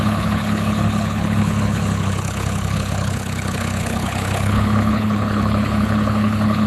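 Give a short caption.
Swaraj 855 tractor's diesel engine running under load while driving a rotary tiller through soil.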